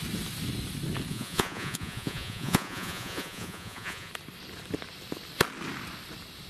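Small firecrackers (Böller) going off one after another over the fizz of burning fuses: sharp bangs about one and a half, two and a half and five and a half seconds in, with smaller cracks between them.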